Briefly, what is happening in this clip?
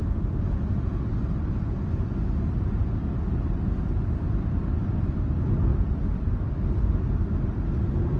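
A car driving on the road: a steady low rumble of engine and tyres.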